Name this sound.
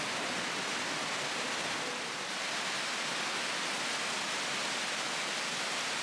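rushing water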